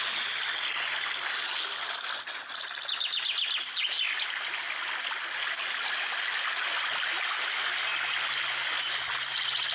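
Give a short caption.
Steady rush of running water with birds chirping, and rapid high trills coming in a few times.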